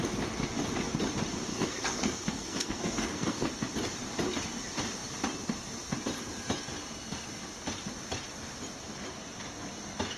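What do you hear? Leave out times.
New York City Subway 1 train of R62A cars running on elevated track: a steady rumble with wheels clacking over the rail joints in irregular sharp clicks, slowly fading.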